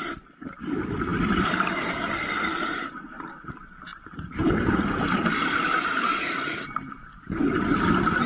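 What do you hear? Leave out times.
A diver breathing underwater through a regulator fed by a surface compressor hose.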